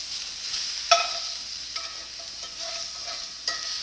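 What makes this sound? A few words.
frying sausage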